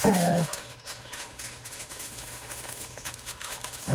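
A dog gives one short growl during rough play, about a quarter second in, then faint scuffing and clicking of paws on gravel.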